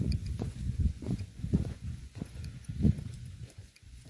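Footsteps walking on dry, cracked earth: a run of uneven dull thuds, about two a second.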